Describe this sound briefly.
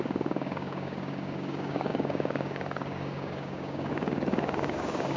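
AH-64 Apache attack helicopter hovering low: a loud, continuous beat of its four-blade main rotor over the twin-turboshaft engine noise, swelling and easing a few times.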